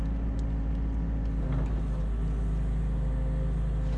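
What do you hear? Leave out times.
New Holland Kobelco E50.2 mini excavator's diesel engine running steadily under hydraulic load as it works.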